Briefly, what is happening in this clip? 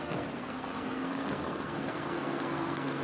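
Outboard motor of a small open boat running at speed, a steady drone over water noise.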